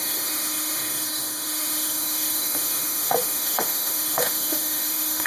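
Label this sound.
electrical hum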